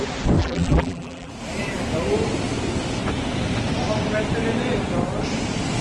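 Wind buffeting the microphone over a steady rushing background noise, with two heavy low thumps of wind about half a second in. Faint voices can be heard in the background.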